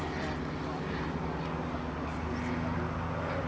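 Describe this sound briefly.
Light propeller aircraft engine droning overhead.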